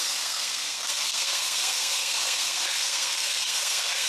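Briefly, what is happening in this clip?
Raw chicken thigh pieces sizzling in a smoking-hot wok of vegetable oil.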